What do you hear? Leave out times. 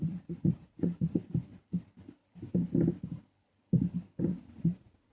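Soft, irregular knocks and rustles of handling small wires, a battery snap and a soldering iron on a wooden desk while soldering, with a faint steady hum underneath.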